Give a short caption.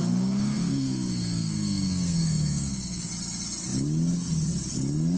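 Subaru Impreza GH2's 1.5-litre flat-four engine free-revving through an aftermarket Fujitsubo Authorize S exhaust while the car stands still.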